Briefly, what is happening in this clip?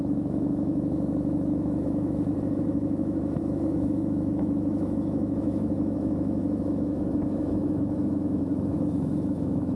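Royal Enfield Himalayan 450's single-cylinder engine running at a steady cruising pace.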